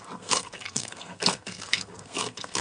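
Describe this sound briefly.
Clear, jelly-like slime squelching wetly as hands squeeze and knead it in a bowl, with a dense, constant crackle of small pops as air pockets in it burst.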